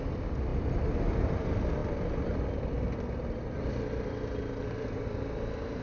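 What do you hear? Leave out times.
BMW G 310 GS single-cylinder motorcycle engine running at a fairly steady cruising speed, with road and wind rumble, as heard from a camera mounted on the bike.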